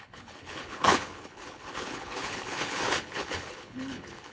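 Plastic gift wrapping crinkling and rustling as a small bag is opened by hand, in an irregular run of crackles with a sharper one about half a second in.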